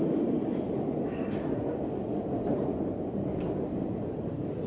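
MBTA Orange Line subway train (Hawker Siddeley 01200-series cars), heard from inside the car as it runs from the tunnel into a station: a steady, dense rumble of wheels on rail that gets gradually a little quieter, with two faint short clicks along the way.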